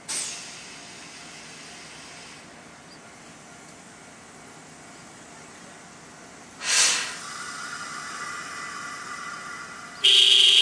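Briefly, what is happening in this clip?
Electric train at a platform before departure.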